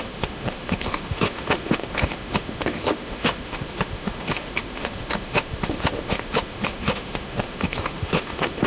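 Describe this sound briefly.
Close-miked chewing of luchi with ghugni.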